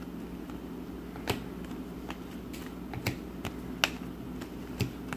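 Glossy trading cards (1998-99 Topps Finest basketball cards, still wearing their peel-off protector film) being flipped through by hand. Their edges give about six soft, sharp clicks at irregular intervals over a faint steady hum.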